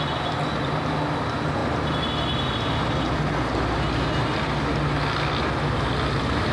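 Steady low rumble of outdoor street background noise, with vehicle traffic.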